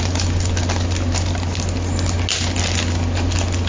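Clear plastic bag crinkling as it is handled and opened, irregular small crackles with one sharper crackle about two and a half seconds in.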